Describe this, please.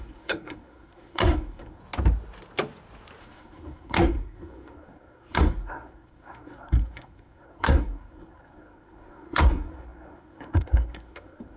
Sound effects > Vehicles
Fiat 600 DOOR
car, door, engine, Fiat, old, vehicle, vintage